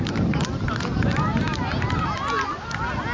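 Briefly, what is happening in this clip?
Children's voices shouting and calling out over one another on an outdoor football pitch, many short high-pitched calls overlapping, with wind rumbling on the microphone.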